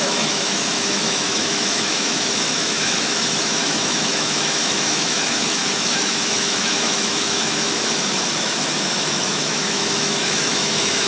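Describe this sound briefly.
CNC machining centre milling a curved metal surface through a Nikken Pibomulti speed-increaser head.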